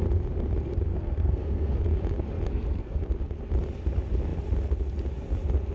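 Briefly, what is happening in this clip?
Wind buffeting the microphone of a camera on a bicycle racing at speed.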